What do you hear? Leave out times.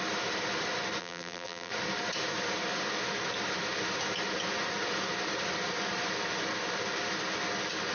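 Steady fan hum, with a few faint clicks of a metal spoon against a bowl as soup is ladled and tasted.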